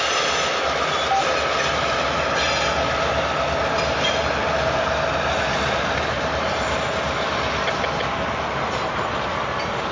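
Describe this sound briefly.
Freight train passing slowly.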